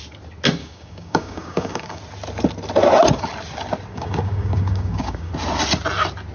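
A cardboard trading-card box being opened and handled with gloved hands: flaps and an inner box sliding and rustling, with sharp taps and knocks of the box against the table, the loudest a little after two and a half seconds in.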